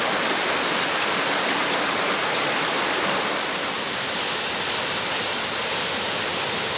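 Waterfall and mountain stream cascading over rocks: a steady, even rush of falling water that cuts in abruptly at the very start.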